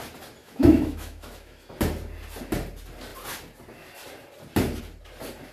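Boxing gloves thudding as punches land in heavyweight sparring: a handful of sharp, separate thuds about a second or more apart.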